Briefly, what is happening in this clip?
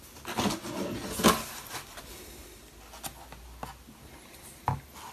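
Hands handling and opening a picture book.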